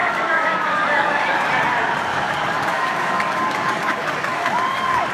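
Theatre audience laughing and applauding, a steady crowd noise with a few voices calling out above it, one near the end.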